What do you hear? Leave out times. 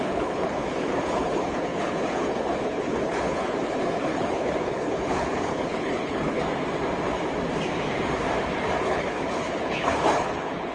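Coupled 81-722 'Yubileyny' metro trains rolling slowly through an underground station: a steady rumble of wheels on rail.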